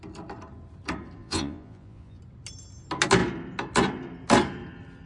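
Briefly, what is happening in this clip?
Channel-lock pliers working a cotter pin out of a steel pin on a riding mower's rear deck arm: a series of sharp metal clicks and knocks at uneven spacing.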